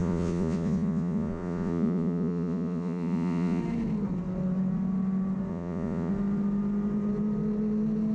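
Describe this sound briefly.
Rally car engine heard from inside the cabin, driven hard.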